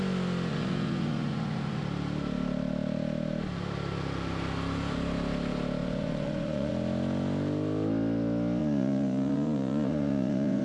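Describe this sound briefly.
A vehicle engine lapping a track.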